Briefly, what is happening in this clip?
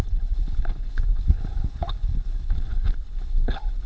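Water sloshing and gurgling in a water bottle carried in a rucksack, with irregular knocks and rustles as the climber moves, over a steady low rumble.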